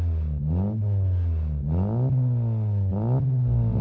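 2018 Honda Civic RS's 1.5-litre turbocharged four-cylinder breathing through a full turboback exhaust with titanium mufflers, revved in park. It gives three quick blips about a second apart, each rising in pitch and falling back between them.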